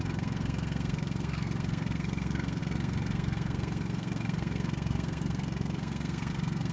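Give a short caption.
Motor of a small wooden boat running steadily under way, a constant low hum.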